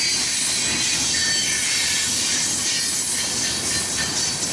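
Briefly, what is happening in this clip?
Freight train steel wheels squealing against the rails, a steady high-pitched squeal of several tones held over the rumble and clatter of slowly rolling cars and locomotives.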